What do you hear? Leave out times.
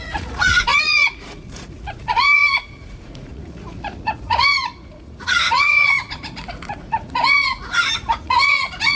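Domestic hens clucking over and over in quick runs of short arched calls.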